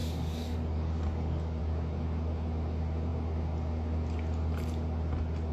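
Steady low droning hum, unchanged throughout, with a short rustle about the first second and a few faint clicks near the end as a plastic bottle is drunk from.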